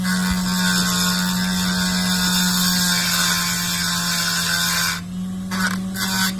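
Dremel rotary tool on a flexible shaft running steadily, its double-cut burr grinding on a nut for about five seconds, then in a few short touches near the end.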